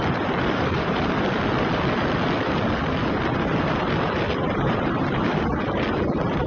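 Steady wind rushing over the camera microphone of a motorcycle riding at speed, with the bike's running and road noise mixed underneath.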